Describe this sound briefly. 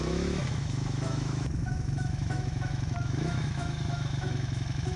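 Zongshen 125cc single-cylinder four-stroke engine of a small motorbike, ridden under acceleration.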